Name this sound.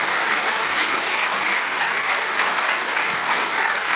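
applause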